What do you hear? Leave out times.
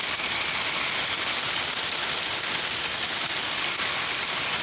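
Steady rain hiss at night.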